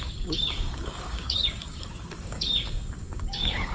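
A bird calling repeatedly, a short high note that sweeps downward, about six times at uneven intervals, over low background noise.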